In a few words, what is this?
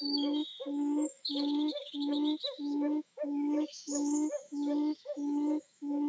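quail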